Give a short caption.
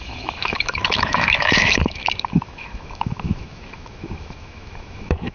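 Water sloshing and gurgling around an underwater camera housing, muffled, with many sharp clicks and knocks and several louder rushing bursts.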